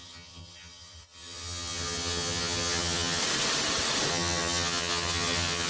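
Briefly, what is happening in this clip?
Hose spraying near-boiling hot water onto a trailer's cold aluminum walls.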